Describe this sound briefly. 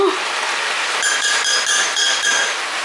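A utensil stirring, scraping and clinking against a stainless steel saucepan as a toddler plays at cooking, in several bursts of clinks with short pauses between them.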